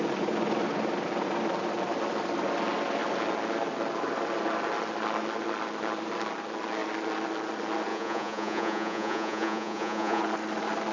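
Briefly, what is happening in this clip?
Sikorsky S-76D helicopter approaching: steady beating of its main rotor over the twin turboshaft engines.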